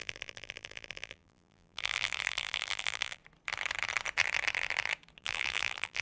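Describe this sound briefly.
Typing on a QK65 mechanical keyboard fitted with lubed Boba U4T tactile switches on a POM plate with foam inside.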